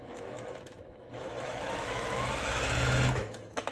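Electric sewing machine stitching a short seam through quilt fabric, running steadily and getting louder as it picks up speed, then stopping about three and a half seconds in, followed by a few short clicks.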